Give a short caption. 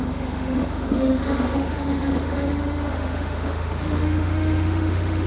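Farm tractor engine running steadily while driving up a rough dirt track, heard from on board.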